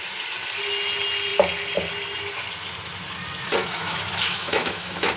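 Wet onion paste scraped from a steel mixer jar into a pan of drumstick pods frying in oil, over a steady sizzle. Sharp metal knocks sound as the jar and then a spoon strike the pan, two close together near one and a half seconds in and several more toward the end as the paste is stirred in.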